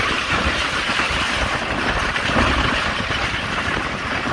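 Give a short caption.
Pakistan Railways passenger train running on the line.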